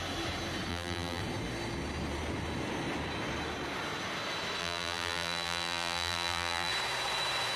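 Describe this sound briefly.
Jet engines of a Boeing 747 running loud for takeoff: a steady rushing jet blast with a thin high whine over it.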